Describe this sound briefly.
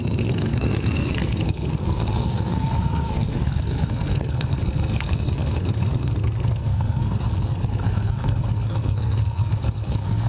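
Motorcycle engine running at low road speed, heard from a camera mounted on the bike, with a steady low note.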